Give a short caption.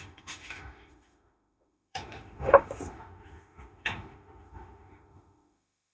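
Metal clanks and knocks from a Moto Guzzi gearbox and tools being handled on a workbench: a few separate hits.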